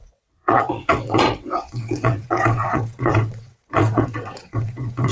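Wooden spatula stirring chopped capsicum and onions in a non-stick kadai, scraping and knocking against the pan in quick, irregular strokes while the vegetables sizzle in a little oil. The stirring starts about half a second in, after a brief lull.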